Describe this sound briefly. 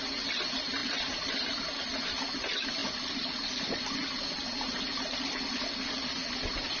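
Steady watery hiss with scattered light clicks and knocks of cooking at a saucepan over a wood fire.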